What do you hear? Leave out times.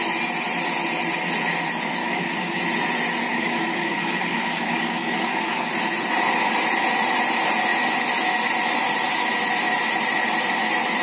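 Large sawmill band saw running steadily while it rips a log into planks: a continuous loud machine noise with a high hiss from the cut.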